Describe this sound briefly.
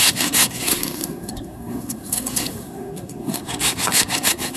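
Handsaw cutting through a thin wooden branch, rapid back-and-forth rasping strokes in four spells with short pauses between them.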